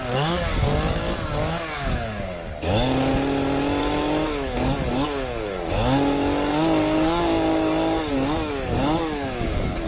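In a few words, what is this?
chainsaw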